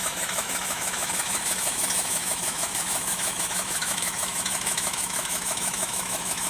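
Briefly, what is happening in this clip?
Massey Ferguson 240 tractor's three-cylinder diesel running steadily to drive a chaff cutter through its PTO shaft.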